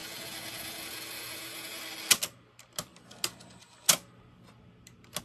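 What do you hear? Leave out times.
Repaired Aiwa AD-3150 cassette deck transport.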